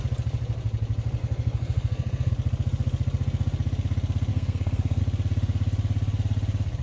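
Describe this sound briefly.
An engine running steadily at a low, even pitch, with a light clatter over it.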